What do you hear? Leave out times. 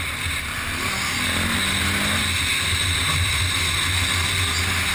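Dirt bike engine revving up and down as it rides a trail.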